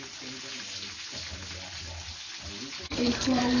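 Eggs frying in a stainless steel skillet: a faint, steady sizzle.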